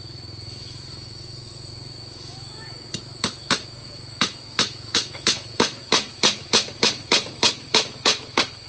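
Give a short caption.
Hammer blows on a bamboo fence rail, nailing it to its post.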